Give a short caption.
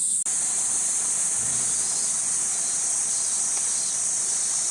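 A chorus of cicadas keeps up a steady, high-pitched drone.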